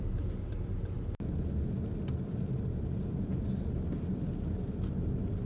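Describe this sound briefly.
Steady vehicle drive noise, engine and road drone, while driving on a snowy highway.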